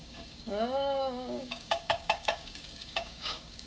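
Plastic spatula clicking and scraping against a nonstick frying pan as a silicone pancake mold is worked loose, over faint sizzling of pancake batter. About a second in, a pitched tone rises and falls for about a second, louder than the rest; a run of quick taps follows.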